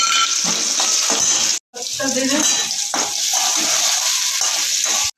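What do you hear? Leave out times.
Hot oil sizzling in a steel kadhai as bay leaves and sliced onion fry, with a steel spatula stirring and clinking against the pan.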